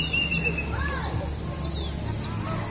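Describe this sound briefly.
Birdsong.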